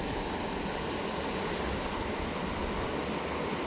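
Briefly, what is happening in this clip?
Steady rushing of water spilling over a small weir into a pond, with wind rumbling on the microphone.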